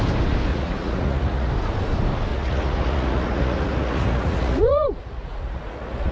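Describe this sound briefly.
Whitewater rapids rushing and splashing around an inflatable packraft on the Payette River at about 5200 cfs, a steady loud churning roar with wind on the microphone.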